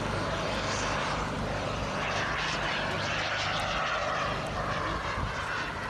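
Radio-controlled model jet flying overhead, a steady rushing engine sound that swells about halfway through and then fades as the jet moves off.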